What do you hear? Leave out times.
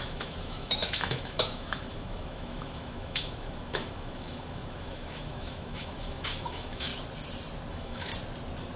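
Irregular light clicks and taps.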